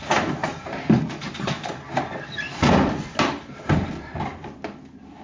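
A large sheet of paper being handled and crumpled, with a dense run of irregular crackles and rustles. It is loudest about three seconds in and thins out toward the end.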